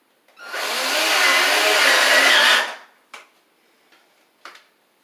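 Cordless drill driving a screw into the wooden top plate for about two seconds, its motor whine wavering under load, then stopping abruptly. A few faint clicks follow.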